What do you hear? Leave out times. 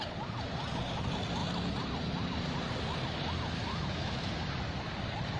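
Vehicle siren sounding a fast yelp.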